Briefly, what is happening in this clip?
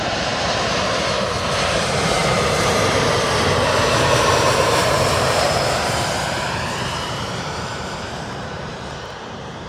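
Jet airliner flying over.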